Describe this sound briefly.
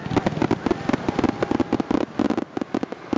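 Aerial fireworks barrage.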